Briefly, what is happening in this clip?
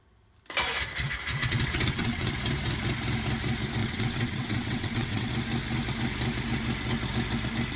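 Onan commercial engine cranked by its starter, jumped by hand in place of the solenoid: a short burst of cranking, a brief pause.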